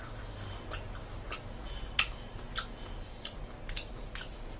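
A person chewing a fresh cherry with the mouth closed: faint, irregular short clicks, about one or two a second.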